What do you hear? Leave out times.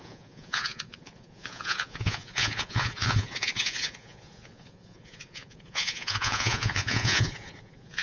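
Plastic toy train engines clicking and clattering against each other and against the hands as they are picked up and turned over.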